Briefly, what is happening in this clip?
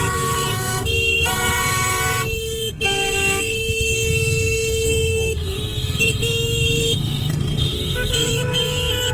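Vehicle horns held down in stuck traffic, long continuous honks that overlap and change note from moment to moment, over the low running of engines.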